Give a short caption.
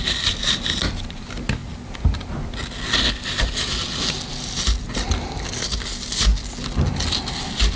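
Knife cutting around a hole in a soft apple: faint, irregular scraping and tearing of the flesh with small clicks and knocks scattered throughout.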